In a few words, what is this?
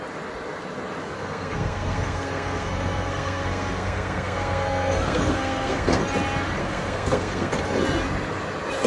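hydraulic breaker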